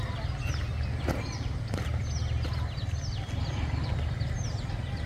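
Birds calling with many short, quick falling chirps over a low steady rumble. The sound cuts off suddenly near the end.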